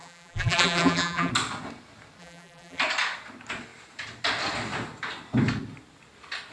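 Hinged wooden wardrobe doors being pulled open and pushed shut several times, a series of knocks and bumps with short rustling noise in between.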